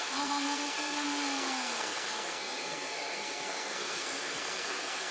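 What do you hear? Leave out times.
Hand-held hair dryer blowing steadily as it dries a dog's coat, with a faint steady whine in its rush of air.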